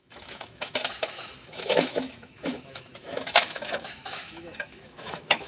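Metal clinks and knocks as a greasy engine part is turned over and washed in a metal pan of oil. The taps are scattered and uneven, with the sharpest a little past the middle and another near the end.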